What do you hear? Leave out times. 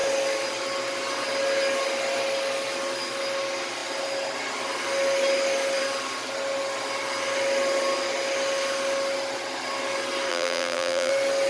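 Dyson DC33 upright vacuum cleaner running on carpet with its brush bar driven through a newly fitted clutch. It makes a steady high whine over a rushing hiss, the level swelling and easing slightly as it is pushed back and forth.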